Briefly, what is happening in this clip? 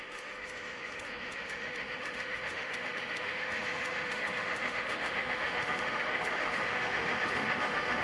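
A freight train running, growing steadily louder as it approaches: a steady hum over a noisy rumble, with fine clicking from the wheels.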